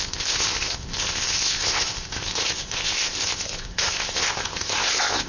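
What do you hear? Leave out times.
A foil trading-card pack wrapper being pulled open and crinkled by hand. Small scattered taps and clicks of handling come first.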